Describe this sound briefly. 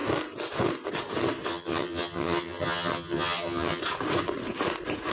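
Close-up crunching of finely blended white ice being bitten and chewed, a dense run of sharp crunches with no pause.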